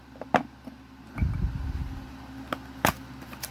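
Small cardboard parts box being handled: a few sharp clicks and taps, the loudest near the end, and a low muffled thud about one and a half seconds in.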